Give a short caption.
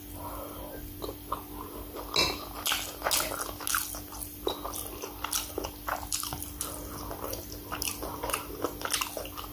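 Close-up chewing and mouth sounds of a person eating rice and stew, with a few sharp clicks of a metal spoon against the plate. A faint steady hum underneath.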